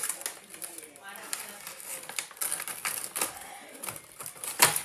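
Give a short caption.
Plastic candy packets crinkling and rustling in the hands as they are opened and handled: a run of irregular sharp crackles.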